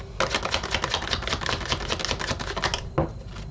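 A deck of tarot cards being shuffled by hand: a quick run of small card clicks and flicks lasting about two and a half seconds, then a single snap near the end as a card is drawn and laid down.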